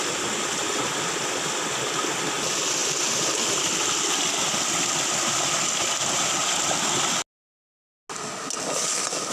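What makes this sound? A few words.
stream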